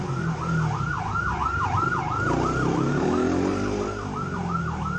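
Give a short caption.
A police motorcycle siren pulsing in a fast, steady warble over a motorcycle engine that revs up and drops again and again as the bike accelerates and slows through the alley's turns.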